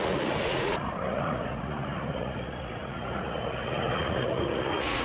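Jet noise from an F-35B, its F135 engine and lift fan running in the hover. About a second in it switches abruptly to a duller recording of the jet in flight that swells near the end, then back to the hover noise.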